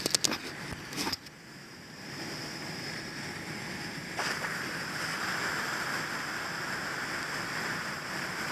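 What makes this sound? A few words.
fire hose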